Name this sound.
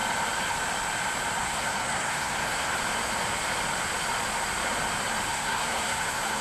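forage chopper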